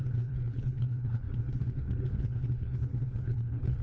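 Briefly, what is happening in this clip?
Car being driven, heard from inside the cabin: a steady low drone of engine and road noise.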